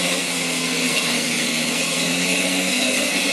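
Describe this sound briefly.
Simulated tank-engine sound from a Clark TK24S sound unit, played through the speaker of a Torro Tiger 1 RC model tank as it drives, its pitch rising and falling a little. It is mixed with the whir of the model's drive motors and tracks, and grows louder as the tank comes closer.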